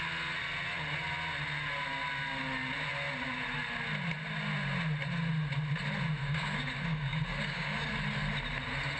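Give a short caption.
Onboard sound of a small racing vehicle's engine, its pitch rising and falling again and again as it accelerates and slows, under a constant rush of wind and road noise.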